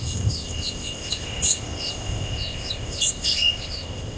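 Red local canaries calling in a breeding cage: a rapid run of short, falling high chirps, about three a second, with a few louder, sharper calls about one and a half seconds in and again around three and a half seconds in.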